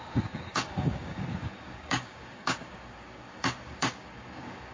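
Plastic dashboard switches on a children's electric ride-on toy car being pressed, about six sharp clicks at uneven intervals, with no motor running in response: the car does not start, which the repairer puts down to a flat battery.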